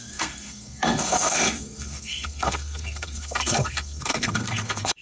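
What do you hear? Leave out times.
A wooden spoon stirring and scraping dry crystal sugar in a metal pot on a gas stove, with scattered knocks of the spoon against the pan.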